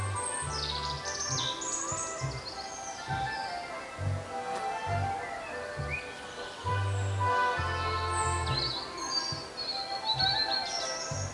I just went outside the yard, nearer to forest